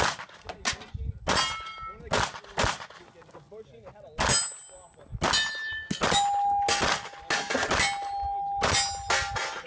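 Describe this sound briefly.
A string of pistol shots in quick succession, with steel targets ringing like bells after the hits. Further shots come after a couple of short pauses.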